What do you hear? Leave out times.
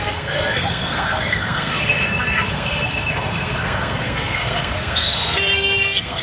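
Busy street crowd: many voices talking at once over a steady rumble of motorbike and scooter traffic, with vehicle horns tooting again and again.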